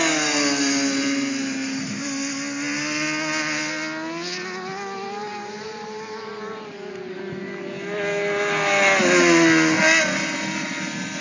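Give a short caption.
Sport motorcycles lapping a racetrack, their engines revving up through the gears and dropping in pitch at each shift as they pass.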